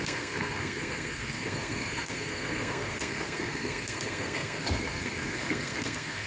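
Broccoli florets being pulled and snapped apart by hand, giving faint scattered snaps about once a second over a steady hiss.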